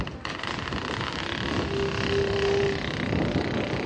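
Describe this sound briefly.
Distant jet noise from an F-22 Raptor's twin turbofan engines on its landing approach.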